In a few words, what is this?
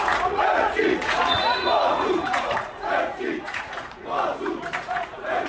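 crowd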